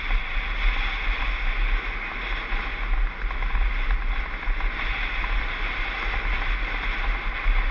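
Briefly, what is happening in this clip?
Mountain bike rolling fast down a dirt trail: a steady hiss of knobby tyres on packed dirt and loose grit, under heavy wind buffeting on the mounted camera's microphone.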